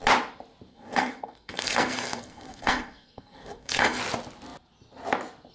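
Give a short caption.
Knife chopping on a cutting board.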